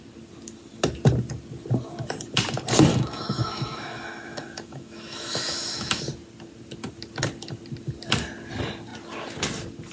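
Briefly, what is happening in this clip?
Scattered clicks and knocks of a smartphone being handled and tapped close to the microphone.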